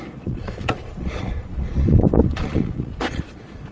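Footsteps and scuffs of someone climbing the last rungs of a wooden ladder onto rock, with a few sharp knocks and a louder burst about two seconds in.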